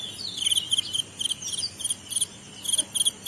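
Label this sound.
insect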